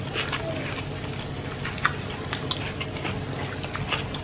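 Close-miked chewing of ayam geprek (smashed fried chicken) with rice and sambal: wet mouth smacks and small irregular clicks, over a steady low hum.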